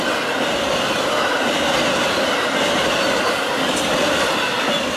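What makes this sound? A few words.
train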